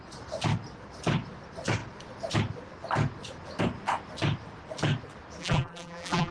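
Beaded jump rope doing double unders on a tiled floor: a steady rhythm of sharp plastic-bead clicks against the tiles with a soft landing thud, about one jump every two-thirds of a second. Just before the end a sudden loud burst of noise cuts in.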